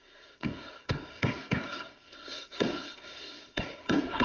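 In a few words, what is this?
gasping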